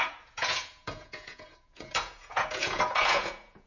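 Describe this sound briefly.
Dishes being washed: plates and cutlery clinking and clattering against each other in irregular bursts, with short ringing clinks and a couple of brief pauses.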